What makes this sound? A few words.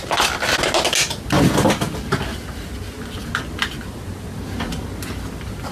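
lighter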